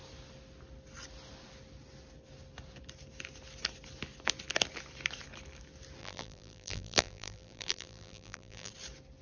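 A foil wet-wipe sachet being crinkled and torn open by hand, with sharp crackles about four and a half and six and a half seconds in. Softer rustling follows as the wipe is pulled out and rubbed over a phone screen.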